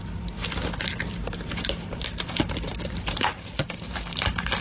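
Plastic shrink wrap crinkling and tearing as it is pulled off a steelbook disc case by hand, in irregular sharp crackles, the loudest about three and a half seconds in.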